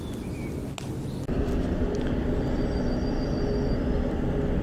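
Steady engine drone of a passing river vessel, with a held low hum, starting abruptly about one and a half seconds in; before it, a faint background with a couple of short bird chirps.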